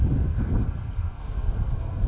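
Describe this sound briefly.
Wind buffeting the microphone of a camera moving along a path, a steady low rumble that swells and eases.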